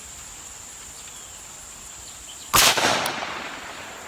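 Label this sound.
rifle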